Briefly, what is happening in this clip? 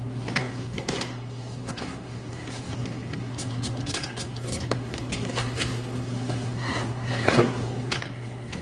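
Irregular clinking and clanking of steel as a steel adapter plate and the wrenches lying on it are handled on a hand tapping machine during thread tapping, over a steady low hum.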